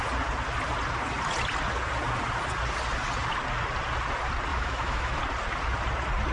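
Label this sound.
stream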